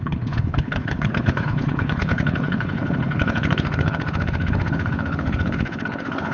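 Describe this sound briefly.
Diesel engines of two-wheel power tillers chugging steadily with a fast, even firing pulse as they pull loaded trailers through mud.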